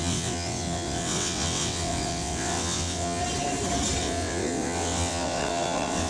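Train passing close by with a steady, loud rumble of wheels on rail. Scattered clicks run through it, with a faint thin tone coming and going.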